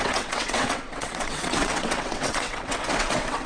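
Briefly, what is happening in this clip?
Crinkling and crackling of stiff plastic cookie packaging being worked open by hand, the clear plastic tray and cardboard box rustling in irregular bursts.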